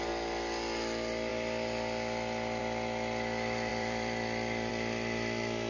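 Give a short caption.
Harbor Freight 21-gallon, 2.5 HP oil-lubricated air compressor running steadily with no change in pitch or level. It is on its 30-minute break-in run with air blowing freely out of the open coupler, so the pump runs unloaded.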